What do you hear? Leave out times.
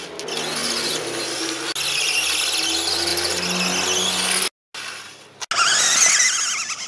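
Small electric RC motor of a LEGO Technic mini buggy whining as it drives, its pitch rising and falling with speed, over the noise of tyres on gravel. The sound breaks off and changes abruptly several times.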